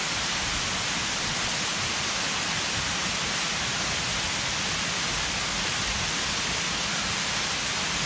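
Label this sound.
river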